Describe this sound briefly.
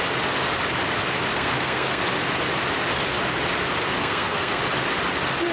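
Steady rain falling on a small garden pond and wet stone paving: an even hiss of drops.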